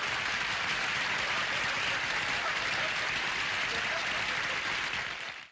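Studio audience applauding at the end of a sitcom scene, fading out near the end.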